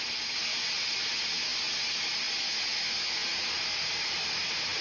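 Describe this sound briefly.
Band sawmill running and its blade cutting lengthwise through a mahogany log: a loud, steady, high-pitched hiss and whine.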